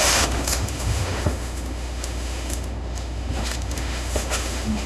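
A cardboard box being lifted and handled, with a brief scuffing noise at the start, then faint handling clicks over a low steady hum.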